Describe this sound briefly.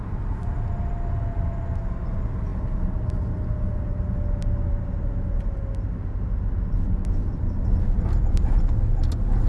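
Steady low rumble of a car's engine and tyres heard from inside the moving car.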